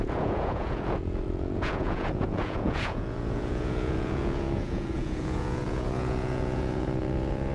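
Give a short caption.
Mini pit bike engine being ridden hard around a tight track, revving up and dropping back again and again as the rider accelerates out of corners and backs off into the next, heard from on board.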